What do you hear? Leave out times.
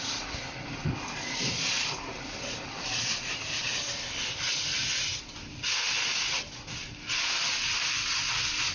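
HiYi Lab MX-T6-S tube roller mixer running, its rollers turning with a rubbing hiss that swells and fades irregularly.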